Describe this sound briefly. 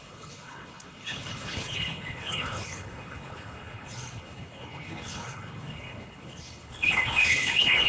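Birds chirping and calling over a steady outdoor background hiss.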